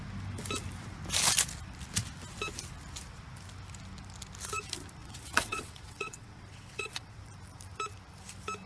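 Metal detector giving short, repeated target beeps at one pitch as the coil is swept over a dug hole, signalling a deep target that reads as a coin. A loud crunch of soil or leaves comes near one and a half seconds in.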